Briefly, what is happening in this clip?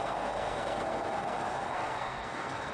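Heavy diesel trucks pulling semi-trailer transporters driving past in several separate passes, with tyre and road noise and engine sound.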